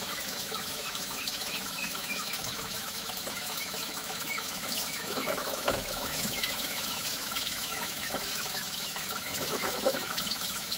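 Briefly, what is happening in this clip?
Water running steadily from a pipe into a large plastic basin, a continuous splashing trickle.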